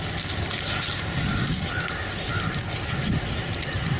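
Paper fruit bag crinkling and rustling as hands work it loose from an apple on the branch, with many small irregular crackles.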